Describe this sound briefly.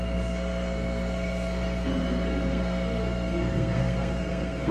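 Steady electrical mains hum from the sound system.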